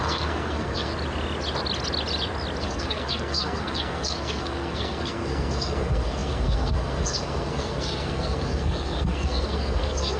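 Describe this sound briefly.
Many small birds chirping and singing continuously in quick, high notes, over a low steady hum.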